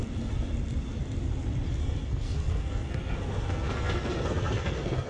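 Freight train of container wagons rolling past on the line alongside, a steady low rumble of wheels on rails.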